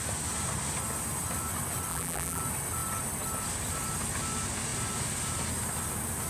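Sawmill band saw running steadily as a timber slab is fed through the blade: a constant motor hum with a high whine. A faint short beep repeats about twice a second alongside it.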